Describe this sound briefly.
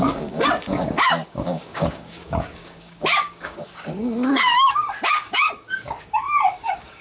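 A Laika puppy and wild boar piglets calling: many short, high squeals and yelps that rise and fall in pitch, coming in quick runs, with sharp clicks scattered between them.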